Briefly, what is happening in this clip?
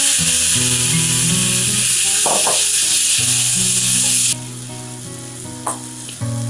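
Minced lamb sizzling in a hot wok as it is stir-fried with a spatula.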